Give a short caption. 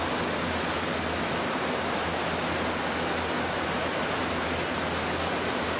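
Steady, loud roar of power-station machinery and ventilation, with a constant low hum underneath and no change in level.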